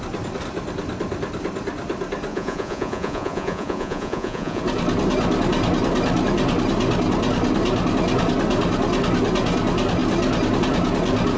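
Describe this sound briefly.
Kromhout 4-F-240 four-cylinder vintage diesel engine running with an even, rapid beat.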